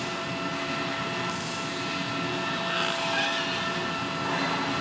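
Mini CNC router's spindle engraving an aluminium plate: a steady whine of several held tones over the rough hiss of the end mill cutting metal, swelling slightly now and then as the cut goes on.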